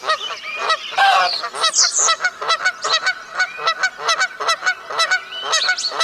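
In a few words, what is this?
animal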